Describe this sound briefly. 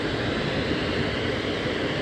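WCAG1 electric locomotive's cooling blowers and auxiliary machinery running: a steady loud rush with a high whine that wavers slowly in pitch.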